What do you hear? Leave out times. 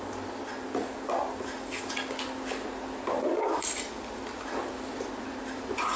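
Paper cards being picked up, slid and laid down on a table: a few faint taps and rustles over near silence.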